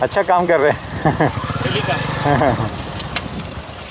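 A man speaking in short phrases, with a single-cylinder Hero Honda CD 100 motorcycle engine idling underneath as a steady low hum.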